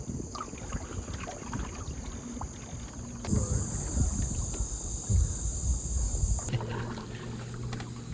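Wind rumbling on the microphone over water sounds from a canoe being paddled on a river, with a few louder gusts. The background changes abruptly a few times.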